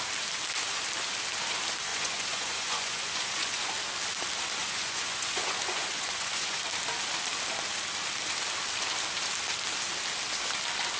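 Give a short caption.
Steady rain falling, an even hiss scattered with the ticks of single drops.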